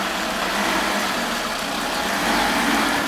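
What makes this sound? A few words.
car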